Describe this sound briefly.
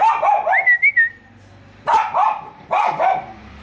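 Pomeranian puppies yapping in three bursts of quick, high yips.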